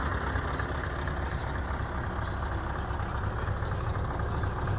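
Scania R580's V8 diesel engine idling steadily, heard from inside the cab.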